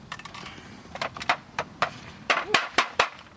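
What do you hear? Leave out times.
Chisel chipping a fired plaster mold away from an aluminum casting: a few scattered sharp taps.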